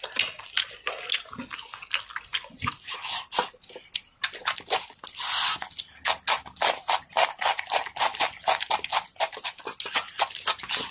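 Close-miked chewing of a mouthful of puffed rice mixed with rice and curry: crisp crunches and wet mouth clicks, irregular at first, then settling into an even rhythm of about three chews a second.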